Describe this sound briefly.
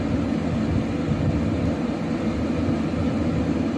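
Steady low rumble with a faint hum: background room noise, with no other event standing out.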